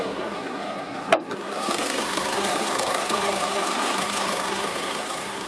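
Skoda Fabia's 1.4-litre 16-valve naturally aspirated inline-four idling steadily, heard over the open engine bay. A single sharp click about a second in, after which the engine sounds brighter; the sound eases off near the end.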